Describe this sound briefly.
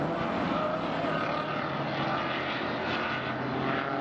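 Race car engines running hard as cars lap the road course, with the pitch rising and falling as they accelerate, shift and pass.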